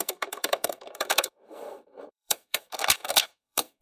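Small magnetic balls clicking and snapping against one another in quick irregular runs of clicks, with a brief softer, noisier stretch just before the halfway point.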